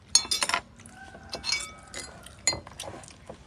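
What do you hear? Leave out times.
Tableware clinking during a meal: utensils knocking against bowls and dishes in a few sharp clinks.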